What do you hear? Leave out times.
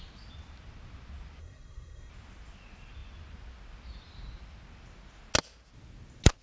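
Pre-charged pneumatic air rifle (Brocock Concept Lite) firing.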